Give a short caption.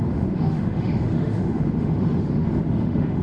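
Steady, loud cabin roar of a Boeing 737-8200 on its landing approach, heard at a window seat over the wing: the engines and the rush of air blend into an even, low rumble.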